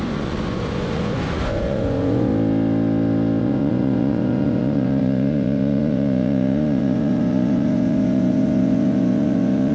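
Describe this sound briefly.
A vehicle engine lapping a track.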